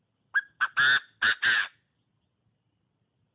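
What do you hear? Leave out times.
Chinese francolin calling.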